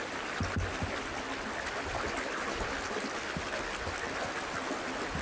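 Shallow gravel-bed stream running steadily. There is one short thump just under half a second in.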